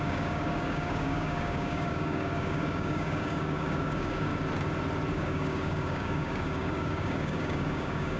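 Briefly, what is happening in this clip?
Caterpillar IT28 wheel loader's diesel engine and hydraulics running steadily under load, heard from inside the cab, with whining tones that rise and fall as the engine speed and hydraulic load change.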